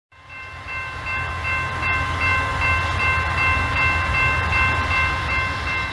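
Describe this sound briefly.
A train sound: a steady chord of high tones over a low rumble.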